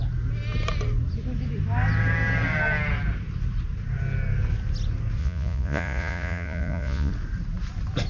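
Bleating of sheep or goat-type livestock in pens: several drawn-out, wavering calls, the longest lasting over a second near the middle, over a steady low rumble of wind on the microphone.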